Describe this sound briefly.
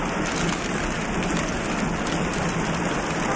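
A steady, even rushing hiss that is rain-like in character, with no clear pitch or rhythm.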